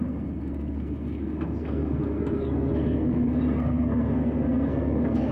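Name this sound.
excavator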